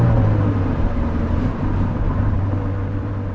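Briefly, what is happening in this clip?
Toyota 86's flat-four engine running at steady revs while driving.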